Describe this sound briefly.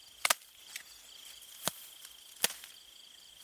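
Four sharp knocks at irregular intervals.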